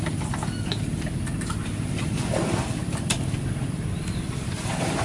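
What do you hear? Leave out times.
An engine running steadily with a low hum, with scattered light clicks and taps on top.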